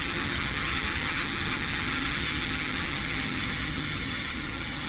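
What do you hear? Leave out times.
Ski-Doo MX Z 700 snowmobile's two-stroke engine accelerating.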